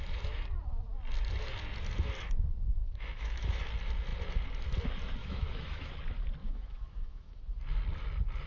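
Baitcasting reel being cranked under the load of a hooked bass, a steady whirr that stops briefly twice, about a second and about two and a half seconds in. A low wind rumble on the microphone runs underneath.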